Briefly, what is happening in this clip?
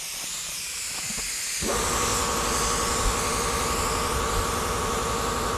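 Paint spray gun hissing as it sprays.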